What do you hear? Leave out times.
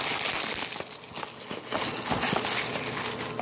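Plastic shrink wrap being torn and peeled off cardboard trading-card boxes, crinkling and crackling in irregular bursts with sharp clicks as the wrap is pulled and crumpled.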